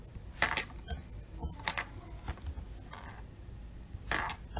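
Computer keyboard being typed on in two short irregular runs of key clicks, one about half a second in and one near the end.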